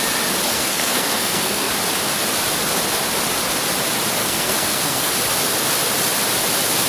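Waterfall pouring close by: a loud, steady rush of falling water.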